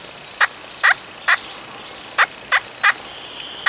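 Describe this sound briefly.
A handmade slate friction turkey call is being played: a wooden striker with a corncob end is drawn across the slate, giving short, sharp hen clucks.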